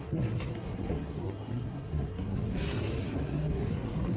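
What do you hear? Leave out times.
Subway train pulling out of the station, heard from inside the car.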